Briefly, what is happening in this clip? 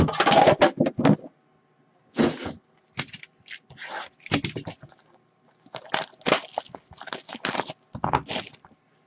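Upper Deck The Cup hockey card box being handled and opened by hand: irregular cardboard scraping, rustling and light knocks as the sleeve and inner box are slid and lifted apart, with short pauses between.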